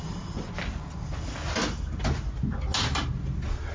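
A few sharp clicks and knocks from an old wooden door being handled and opened, the loudest about three seconds in.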